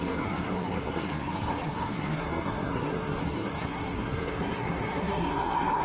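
Jet airliner on final approach, its engines giving a steady rumble with a faint whine that swells briefly near the end.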